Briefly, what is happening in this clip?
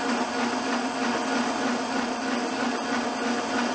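Electric stand mixer running steadily at speed, its whisk beating cream into chantilly in a stainless steel bowl: a constant motor hum with an even whirring hiss.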